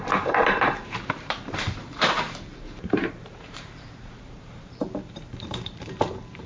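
Kitchen dishes clinking and knocking as a glass measuring cup and bowls are handled and chopped plums are tipped into a glass mixing bowl. A busy run of clicks and knocks comes in the first second or so, then a few single knocks.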